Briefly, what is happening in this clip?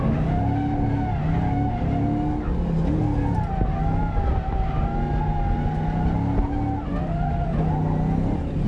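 A Nissan S13's engine heard from inside the cabin while drifting on track, its revs rising and falling over and over under hard throttle, with tyre squeal.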